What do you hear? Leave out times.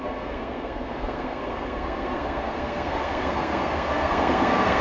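JR Freight container train passing at speed.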